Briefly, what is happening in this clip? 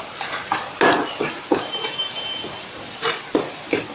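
A spoon stirring a thick paste of gram flour and melted ghee in a bowl, with faint, irregular scrapes and soft knocks against the bowl.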